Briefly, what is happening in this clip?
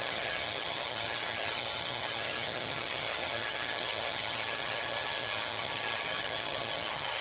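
Handheld hair dryer blowing steadily.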